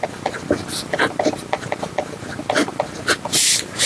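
Marker pen writing on paper: faint, quick scratches and taps of short pen strokes, with one brief hiss about three and a half seconds in.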